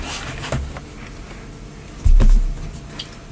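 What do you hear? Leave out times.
Sealed cardboard trading-card boxes being handled and moved on a tabletop.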